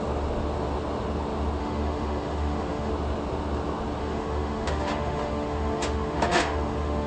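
Steady machinery hum with a pulsing low drone, like running rooftop air-conditioning plant. A few sharp clicks and knocks of hand tools on the blower housing come between about four and six seconds in, the loudest near the end of that stretch.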